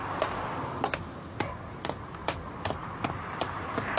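Hard-soled footsteps on pavement: sharp single clicks about every half second, over a faint steady background.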